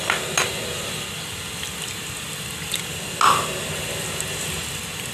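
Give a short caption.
Metal spoon clinking and scraping against a glass bowl while stirring a wet flour batter.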